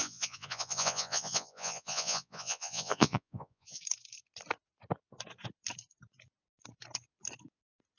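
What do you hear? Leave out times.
Irregular clicking, tapping and clattering of hands handling a serger's plastic parts, in bursts with short pauses, with a low hum under the louder stretches.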